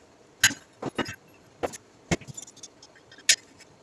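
About ten irregular metallic clicks and clinks of steel parts and hand tools being handled and set down: a steel bar, tube and locking pliers.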